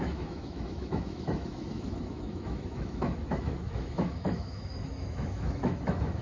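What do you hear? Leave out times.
Nankai 6000 series stainless-steel electric train running close past the platform. Its wheels rumble and clack over the rail joints.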